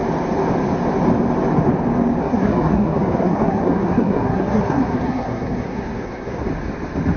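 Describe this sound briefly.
A Moscow metro train of type 81-765 "Moskva" running along the track, with a steady, loud rumble of wheels on rail.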